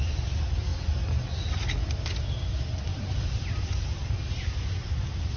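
Fluctuating low rumble of wind buffeting the microphone, with a few faint, short high chirps and small clicks over it.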